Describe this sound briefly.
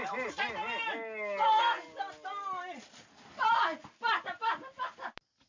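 Men yelling and screaming with high, rising and falling voices and almost no words.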